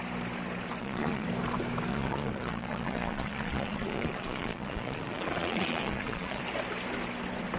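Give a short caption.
Small boat motor running steadily with a low hum as an inflatable boat moves under way, with water washing along the hull.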